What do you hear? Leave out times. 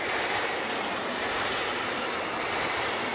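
Electric freight train passing close by.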